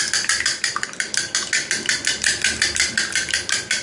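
Wire balloon whisk beating raw eggs in a ceramic bowl, its wires clicking against the bowl in a quick, even rhythm of about eight strokes a second.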